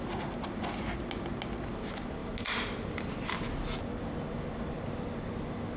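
Sony Alpha 7 IV camera body being handled, with a few small clicks, then a sharp snap about two and a half seconds in as the memory card slot door is opened, and one more click a second later. A steady low hum underlies it all.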